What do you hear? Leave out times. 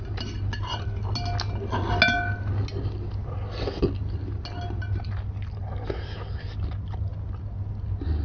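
A metal spoon and chopsticks clinking against a glass bowl, each tap ringing at the same few pitches.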